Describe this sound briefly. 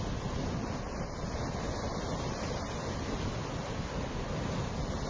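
Steady rushing of a river in flood, its fast muddy water washing over the banks, mixed with wind buffeting the phone's microphone.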